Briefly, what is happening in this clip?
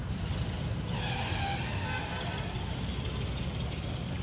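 Steady low rumble of roadside traffic and the stall's gas burner.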